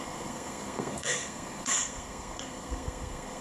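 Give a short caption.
Metal spoon and fork clinking against a ceramic plate of rice: a few faint ticks.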